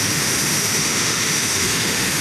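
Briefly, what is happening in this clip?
A large-scale radio-controlled AS350 Écureuil model helicopter spooling up on the ground: a high whine rising slowly in pitch over a steady rushing noise, getting louder as it goes.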